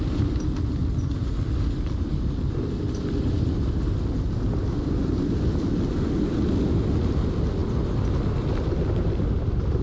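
Steady loud rush of wind on the microphone and tyre rumble over a dirt trail while riding a 72-volt electric motorcycle, with a few faint ticks.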